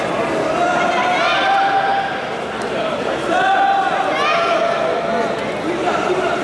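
Many overlapping voices of onlookers and corner coaches shouting and talking at once, with a few loud calls rising and falling in pitch about one and a half and three and a half seconds in.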